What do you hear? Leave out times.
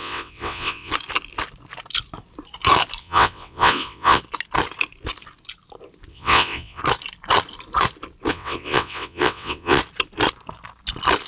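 Close-miked chewing of crunchy food: many short crisp crunches in quick succession.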